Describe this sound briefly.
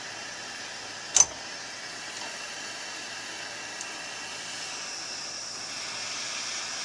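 Handheld gas torch burning with a steady hiss as its flame heats a motorcycle suspension linkage rocker to free its press-fit bearings. A few short sharp clicks break in.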